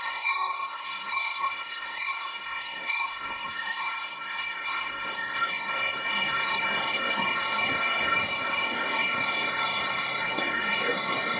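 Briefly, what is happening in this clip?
Metra bi-level commuter train rolling slowly past, pulling out.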